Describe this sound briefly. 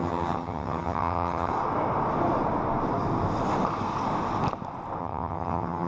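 Pickup ice hockey play: skates scraping and carving the ice, with occasional knocks of sticks and puck, over a steady, loud rink noise.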